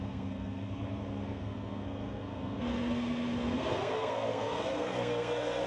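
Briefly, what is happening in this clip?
Two naturally aspirated muscle-class drag racers, a pickup truck and a red car, holding their engines steady at the starting line.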